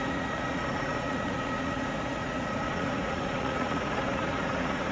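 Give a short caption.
Helicopter engine and rotor noise heard from inside the cabin: a steady drone with several constant whining tones over it.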